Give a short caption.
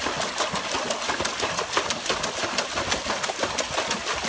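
Water splashing and churning fast and steadily as a dog paddles its front legs hard in a plastic tub of water.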